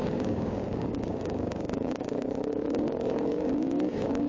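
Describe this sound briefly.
Dirt bike engine running under load, revs rising and falling as it is ridden along a rough forest trail, with frequent rattles and knocks from the bumps.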